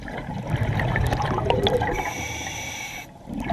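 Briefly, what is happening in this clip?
Scuba diver breathing through a regulator underwater.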